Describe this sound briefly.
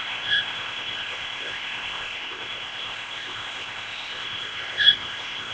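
Steady hiss with brief, high-pitched bald eagle calls.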